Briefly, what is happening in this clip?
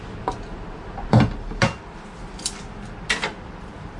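A kitchen knife cutting air-fried chicken thighs on a cutting board while metal tongs hold the meat. Irregular clicks and knocks come from the blade striking the board and the tongs clacking.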